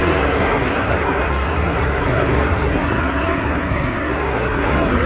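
Airbus A340-300's four CFM56 turbofans at takeoff thrust during the takeoff roll, heard from afar as a steady, even jet noise with no distinct whine.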